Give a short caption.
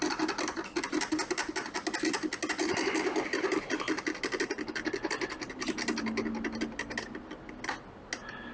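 Fast, dense scratching and clicking of a small hand tool scraping over an iPad Pro's logic board.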